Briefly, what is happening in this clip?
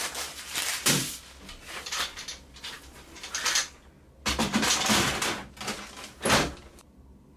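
A laser printer's plastic paper tray pulled out and pushed back in, with several sharp knocks, and packing material rustling as it is removed.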